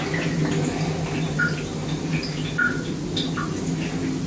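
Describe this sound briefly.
Light water sounds in a full bathtub.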